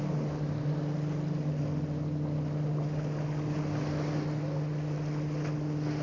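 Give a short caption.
Motorboat engine running at a steady idle.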